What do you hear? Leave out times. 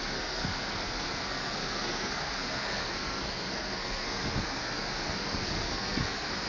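Steady rushing of seawater along a moving cruise ship's hull, heard from a cabin balcony, with a few short low thumps against the microphone.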